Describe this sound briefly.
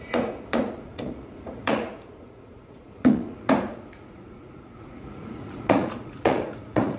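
Pestle pounding a lump of jaggery in a wooden mortar: sharp knocks in runs of several strikes, with short pauses between the runs.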